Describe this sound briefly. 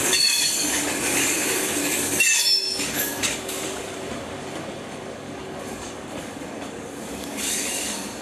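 Thalys TGV high-speed trainset rolling slowly through the station tracks, its wheels squealing in several high, wavering tones over a steady low rumble.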